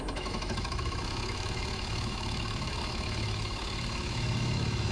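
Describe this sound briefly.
Wood lathe running with a steady low hum.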